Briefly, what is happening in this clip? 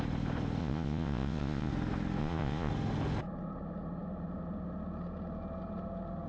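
Motorcycle engine running steadily at cruising speed, with wind and road noise.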